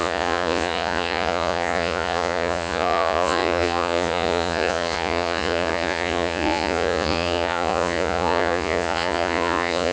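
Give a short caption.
A room full of people talking at once in small groups: steady overlapping conversation, with no single voice standing out.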